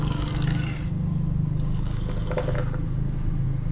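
Sweetened South Indian filter-coffee decoction poured from height out of a steel tumbler into a steel bowl, splashing and frothing, in two pours of about a second each. This pouring back and forth dissolves the sugar and raises froth on the coffee.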